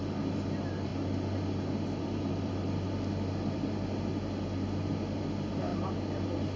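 Steady low hum and rumble of a passenger train running along the track, heard from inside the carriage.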